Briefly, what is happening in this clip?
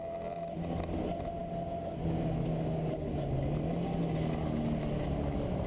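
Racing saloon car's engine heard from inside the cabin while lapping at race pace: the note climbs hard under acceleration and falls back sharply several times.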